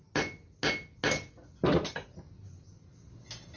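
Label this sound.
hammer on anvil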